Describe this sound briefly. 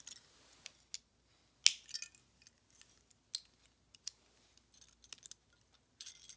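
Plastic Bionicle pieces clicking and snapping as they are handled and fitted together: irregular sharp clicks, a few of them louder snaps.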